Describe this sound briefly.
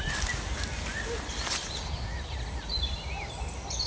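Small birds chirping with short, scattered calls over a low, steady rumble of outdoor background noise, with a few faint clicks.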